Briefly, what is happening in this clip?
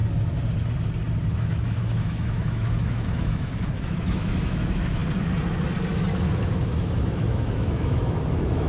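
John Deere 70 Series STS combine running steadily under harvest load, its engine and threshing machinery giving a continuous low hum.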